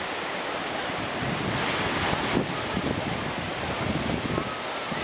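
Light ocean surf washing up the beach, a steady rushing hiss, with wind buffeting the microphone in gusts.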